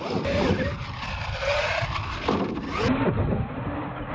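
Radio-controlled monster truck's motor revving up and down in pitch several times as the truck accelerates and turns on the dirt course.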